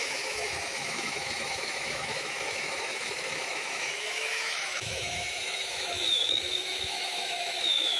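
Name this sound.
chainsaw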